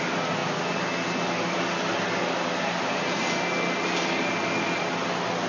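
Steady background noise of a large indoor arena: an even hiss with a low hum, and two faint clicks a little past halfway.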